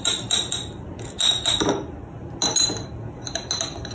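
Metal spoon stirring dry bicarb soda in glass jars, clinking against the glass in irregular bursts of sharp, ringing taps.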